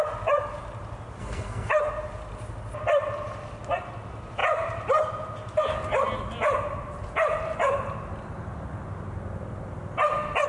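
West Siberian Laika barking treed at the base of a tree, sharp barks about one to two a second, with a pause of about two seconds before a last quick run of three.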